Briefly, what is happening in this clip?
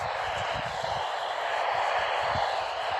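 Static from a weak NOAA Weather Radio broadcast coming out of a small weather radio's speaker, with a faint voice buried in the hiss.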